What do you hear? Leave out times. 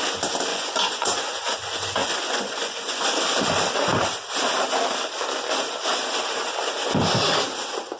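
Thin clear plastic bag crinkling and rustling as it is handled and pulled over a small boxy stereo unit, with many sharp crackles.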